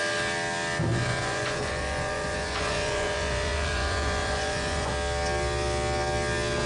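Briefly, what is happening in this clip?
Electric dog grooming clippers with a guard comb fitted, running steadily with an even motor hum while clipping a small dog's coat, with a few sharp clicks along the way.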